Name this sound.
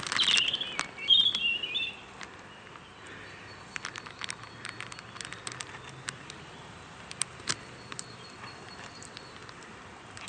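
plastic bag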